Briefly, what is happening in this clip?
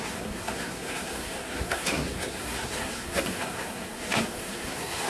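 Spatula scraping against a metal pan while thick jackfruit pulp is stirred and cooked down.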